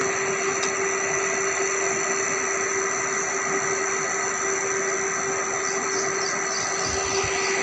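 A steady hiss with a constant hum of a few fixed tones under it, unchanging throughout.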